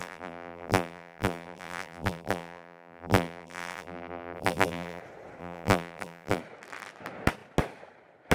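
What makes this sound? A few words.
firework cake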